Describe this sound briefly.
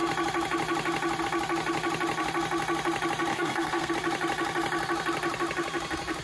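Hatsan Tactair Volt portable PCP compressor pumping with a rapid, even pulse of piston strokes.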